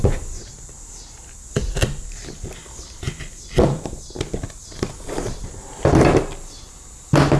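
Irregular knocks and thuds, about five of them, from parts and trim being handled and pushed into place in a car interior. The loudest come about three and a half and six seconds in.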